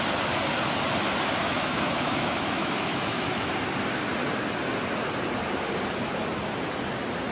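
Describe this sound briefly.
Small stepped waterfall pouring over rock ledges into a pool: a steady, unbroken rush of falling water.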